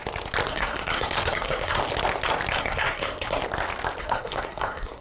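Applause: many hands clapping in a dense, irregular patter that thins out toward the end.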